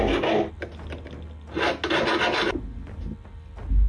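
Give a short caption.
Hand file rasping on a small metal axe pendant.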